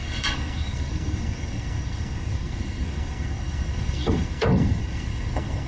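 Metal canning lids, jars and tongs handled in an aluminum canoe: a faint knock near the start and one sharp metal clank about four and a half seconds in, over a steady low rumble.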